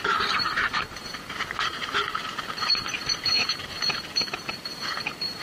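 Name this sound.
footsteps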